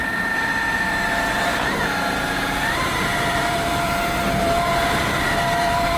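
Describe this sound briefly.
AEG FX9 cordless stick vacuum running on its automatic power setting as it is pushed over deep-pile carpet, its motor whine shifting in pitch now and then.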